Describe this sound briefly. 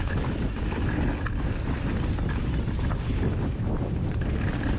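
Wind buffeting the camera microphone on a fast mountain-bike descent, with the tyres and bike rattling over the trail in scattered knocks.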